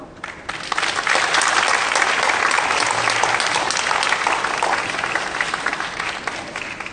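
Audience applauding after a tango piece ends, starting about half a second in, swelling and then dying away near the end.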